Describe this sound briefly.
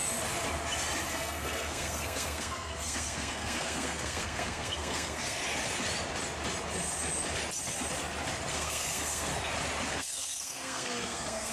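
Freight wagons rolling past close by, their wheels clattering on the rails and squealing shrilly, over the steady low rumble of the diesel locomotives hauling the train.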